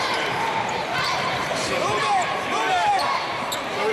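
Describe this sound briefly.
Live basketball game sound on a hardwood court: many short sneaker squeaks and the thump of the ball being dribbled, over a steady background of arena voices.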